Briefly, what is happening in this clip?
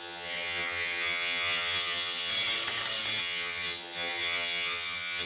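Angle grinder with a grinding disc grinding the galvanized coating off steel grating: a steady high whine and hiss, with a few brief dips along the way.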